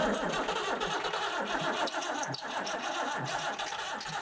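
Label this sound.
tractor engine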